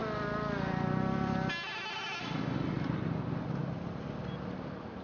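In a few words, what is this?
bus horn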